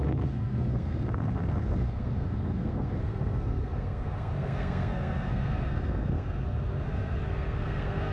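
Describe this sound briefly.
Honda CMX500 Rebel's parallel-twin engine running at a steady cruise, with wind rushing over the microphone. The engine note drifts slowly up and down.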